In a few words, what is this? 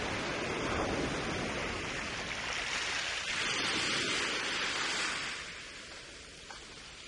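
ocean waves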